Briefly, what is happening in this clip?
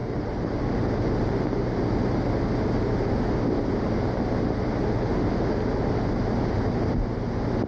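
Old optical film soundtrack noise: a steady hiss with a low hum underneath, dipping briefly at a few points where the shot changes.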